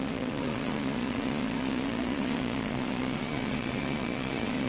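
Heavy utility work truck engine running. Right at the start it steps up to a louder, steady hum and holds there.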